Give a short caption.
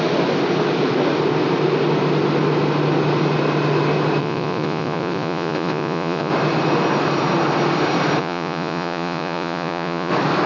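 Airbus A321 airliner's jet engines running at taxi power as it rolls past, a steady rushing whine.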